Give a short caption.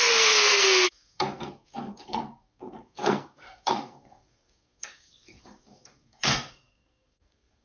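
Power tool working wood.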